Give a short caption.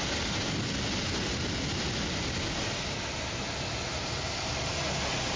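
Air-conditioning air handler running: a steady rush of moving air over a low hum.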